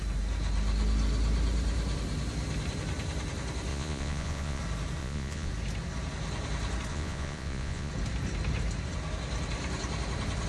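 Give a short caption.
Truck engine and road noise, a steady low rumble that swells louder a few times.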